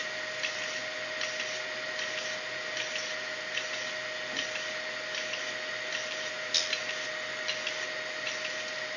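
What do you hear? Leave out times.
3D printer's geared filament extruder stepper motor whining steadily through rapid back-and-forth retractions of the filament, with regular faint ticks and a few sharp clicks.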